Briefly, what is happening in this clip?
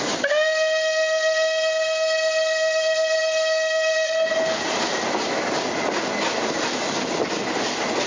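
West Country class steam locomotive 'Braunton' running at speed, a steady rush of exhaust and wheels on rail.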